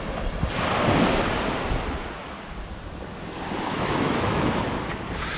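Small waves washing up onto a sandy beach: two swells of surf, the first about half a second in and the second about three and a half seconds in.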